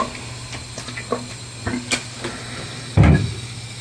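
Mostly near silence, broken by a few faint clicks and one short, muffled thump about three seconds in.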